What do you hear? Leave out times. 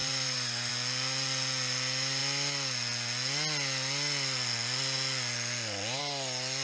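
Stihl MS 362 two-stroke chainsaw with a 50 cm bar sawing into a spruce trunk at full throttle, the engine pitch dropping and wavering under load through long cuts.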